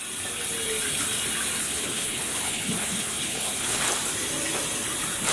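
Water running from a kitchen tap into a sink, a steady rush that fades in at the start. Near the end a plastic bag rustles briefly.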